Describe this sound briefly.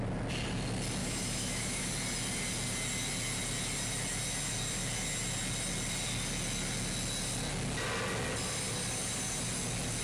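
Canadian Pacific diesel locomotive running in a steel shop: a loud, steady engine drone with constant high whining tones over it, heard by the tagger as train wheels squealing.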